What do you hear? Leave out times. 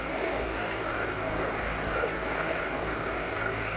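Outboard motor of an inflatable boat running steadily at trolling speed, a constant drone with water rushing past the hull.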